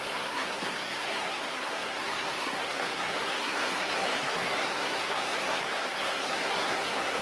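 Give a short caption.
Shallow rocky stream rushing and splashing over stones in a steady, even wash of water noise.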